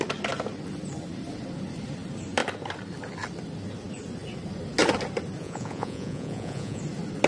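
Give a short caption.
Mud-coated hard plastic toys clacking as they are picked up one by one and dropped into a plastic basket.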